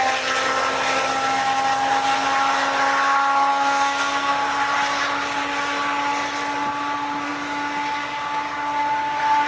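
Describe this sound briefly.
Diesel locomotive of a GO Transit commuter train running and throttling up.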